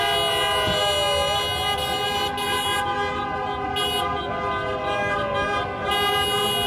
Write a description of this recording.
Taxis protesting against Uber service. Multiple taxi cars on the place, horns, klaxons. Voice in the megaphone and interviwe of a driver. Manifestation de taxis contre la plateforme Uber.